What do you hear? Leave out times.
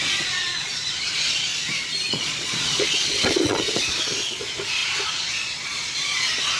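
Outdoor aviary background of many birds calling and chattering, a steady high chatter with short chirps and squeals.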